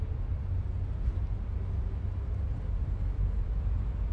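Outdoor urban background noise: a steady, heavy low rumble with a faint hiss above it.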